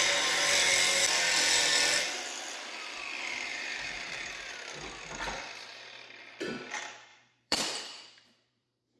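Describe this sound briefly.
Angle grinder cutting through a metal bar, running steadily under load with a high whine.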